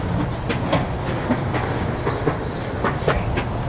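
Skateboard wheels rolling on pavement: a steady low rumble with scattered sharp clicks.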